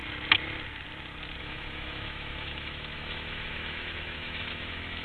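Honda dirt bike engine running steadily while riding a dirt trail, with one sharp click about half a second in.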